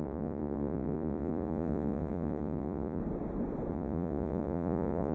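Constant wind noise: a steady, low rushing with a rumble beneath it, holding an even level without gusts.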